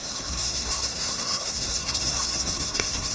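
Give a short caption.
Steam hissing steadily from the vent of a stovetop pressure canner under its weighted regulator, with a few soft knocks. The canner is coming up toward 10 pounds of pressure and the weight has not yet started to rock.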